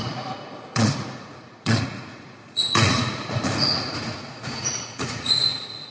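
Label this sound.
basketball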